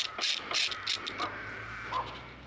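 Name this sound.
ratchet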